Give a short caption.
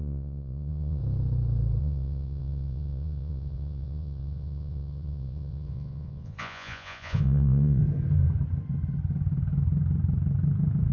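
A car engine idling on an aftermarket exhaust.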